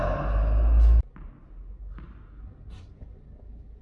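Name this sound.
tennis ball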